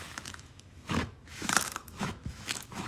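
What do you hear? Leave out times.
Fluffy blue slime crackling and popping as hands press, squeeze and pull it apart.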